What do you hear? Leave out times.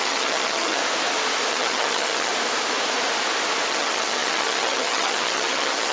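Jōren Falls, a tall waterfall plunging into its pool, making a steady, even rush of falling water.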